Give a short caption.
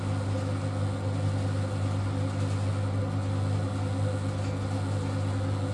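ED9M AC electric multiple unit running, heard from inside a passenger car: a steady low hum with overtones over the continuous noise of the ride.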